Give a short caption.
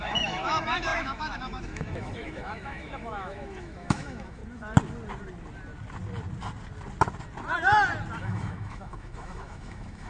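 A volleyball being struck by hand during a rally: a few sharp slaps, spaced out.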